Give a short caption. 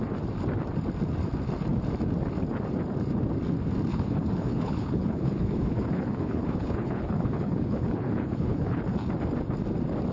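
Steady, loud wind buffeting a handlebar-mounted action camera's microphone as the bicycle rides along, with a rumble of riding noise underneath.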